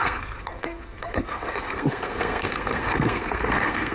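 Four sharp clicks in two quick pairs about a second in, among rustling, as a mesh fish trap is handled on grass.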